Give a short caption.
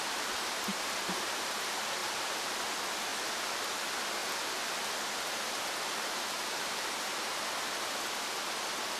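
Steady rain falling on the forest leaves, an even hiss.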